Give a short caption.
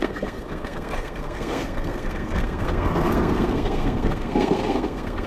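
An electric scooter on the move: heavy wind rumble on the microphone mixed with tyre noise and scattered knocks and rattles.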